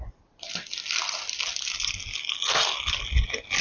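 Clear plastic packaging crinkling and rustling as a saree packed in it is picked up and handled, starting about a second in, with sharper crackles near the end.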